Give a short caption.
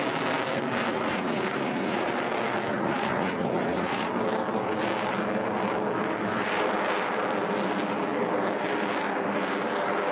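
Loud, steady jet noise from an F-22A Raptor's twin Pratt & Whitney F119 turbofan engines as the fighter flies a display and climbs away.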